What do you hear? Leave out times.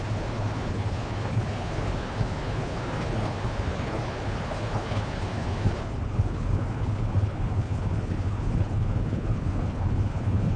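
Wind buffeting the microphone on a moving car ferry's open deck, over rushing water from the hull and wake and a low steady drone of the ship's engines.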